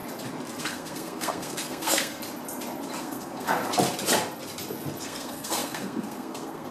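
A Shiba Inu puppy and a Cavalier King Charles Spaniel at rough play, with a few short, sharp yips and scuffles. The loudest come in a cluster about three and a half seconds in.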